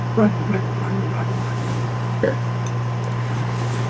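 A man's short muttered words, "right, right", twice, over a steady low hum.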